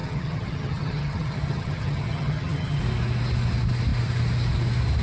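A steady low hum and rumble of background noise, with a couple of soft low thumps in the second half.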